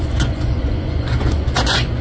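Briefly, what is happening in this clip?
Quaker parrot tearing and shredding tissue paper with its beak.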